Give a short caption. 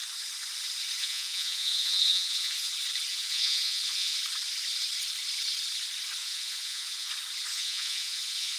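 A train running on the line.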